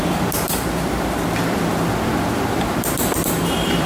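Computer mouse clicks: two about half a second in and a quick run of about four around three seconds in, over steady background noise with a faint low hum.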